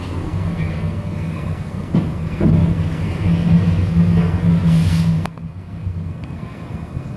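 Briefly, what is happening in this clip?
Lift car travelling down: a steady low hum and rumble of the ride heard inside the cab.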